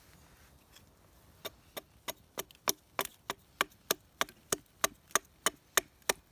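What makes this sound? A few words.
wood rubbing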